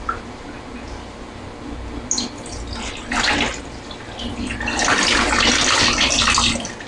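Cloudy rinse water pouring off washed rice from a rice cooker's inner pot into a sink, faint, in three spells: briefly at the start, again about three seconds in, and longest and loudest near the end.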